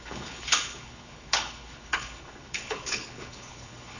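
Footsteps of hard-soled shoes on a hard classroom floor: about six short sharp clicks, unevenly spaced, over a faint low room hum.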